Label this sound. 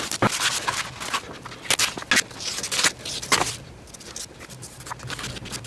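scraping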